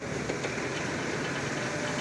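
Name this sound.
spray truck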